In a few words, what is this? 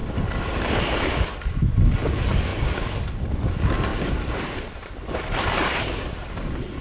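wind noise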